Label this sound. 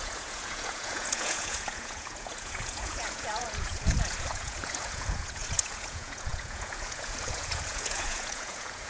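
waves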